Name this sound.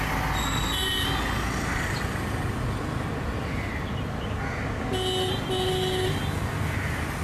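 vehicle horn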